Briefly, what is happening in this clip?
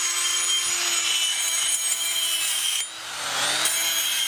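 Scattered light knocks and clatter.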